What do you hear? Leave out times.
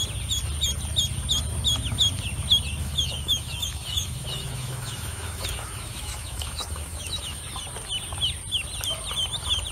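A group of ducklings peeping continuously.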